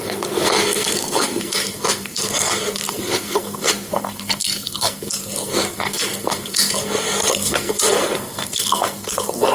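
Close-miked chewing with irregular wet clicks and small crunches, mixed with the squish of fingers working rice and curry on a steel plate.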